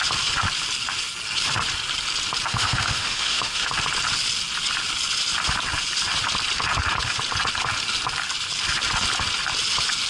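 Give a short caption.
Mountain bike rolling fast down a leaf-covered dirt trail: a steady rushing hiss of tyres on dirt and dry leaves, with frequent small knocks and rattles from the bike over bumps.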